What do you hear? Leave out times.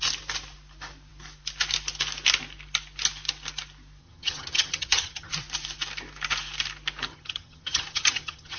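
Parchment paper crinkling and rustling irregularly under the hands as a sheet of dough with poppy-seed filling is rolled up on it.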